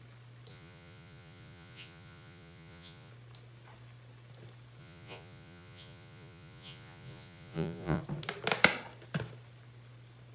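Plastic squeeze bottles handled and squeezed over a foam-topped sponge: a few faint clicks, then a short cluster of crackling, squishing and clatter about seven and a half seconds in. A steady low hum sits underneath.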